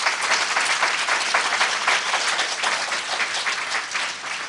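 An audience applauding: many hands clapping together, easing off slightly near the end.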